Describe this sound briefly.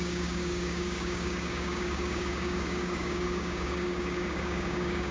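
Steady hum of the ventilation and air-conditioning equipment on parked passenger coaches: a constant two-note electrical drone over a fan hiss.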